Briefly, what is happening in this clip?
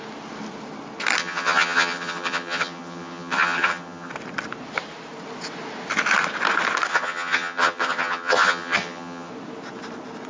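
Lotus biscuits being laid by hand into a parchment-paper-lined cake mould: the baking-paper liner crinkles and rustles in short bursts, and a few sharp clicks come as biscuits are set down.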